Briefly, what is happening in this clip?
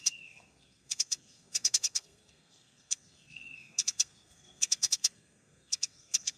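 Eurasian tree sparrows chattering harshly.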